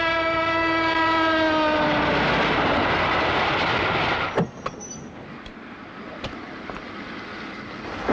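Train horn sounding one long note that sags slightly in pitch as it ends, over the rumble of a passing train. The rumble cuts off about four seconds in, leaving a quieter stretch with a few sharp clicks.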